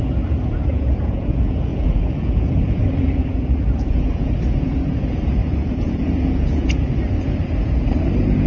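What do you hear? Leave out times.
Street ambience: a steady hum of distant road traffic with faint voices, broken by a few sharp clicks.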